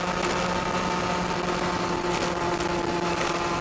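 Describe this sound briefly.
Derbi Senda DRD's 50cc two-stroke engine through an open Turbokit sport exhaust, under way.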